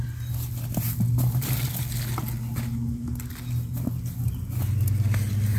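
Swiss chard leaves rustling and scattered small clicks as the leaves are handled and clipped with scissors, over a steady low hum.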